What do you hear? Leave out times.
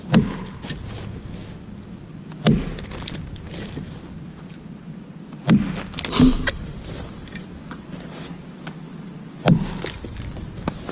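Double-bit axe chopping into a very dead, dry oak log.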